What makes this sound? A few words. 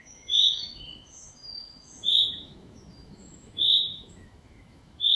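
squeak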